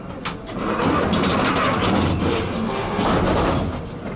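Tram's sliding doors closing, a loud clatter and hiss with sharp knocks lasting about three seconds, loudest twice near the middle and end.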